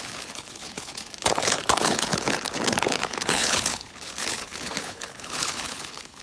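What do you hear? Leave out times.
Large plastic bags of Ruffles potato chips crinkling and rustling as they are handled.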